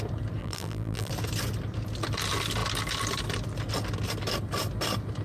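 Light, scattered clicking and rattling over a steady low hum inside a car.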